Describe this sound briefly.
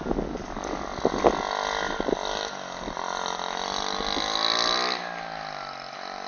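50 cc dirt pit bike engine revving up and easing off as it is ridden.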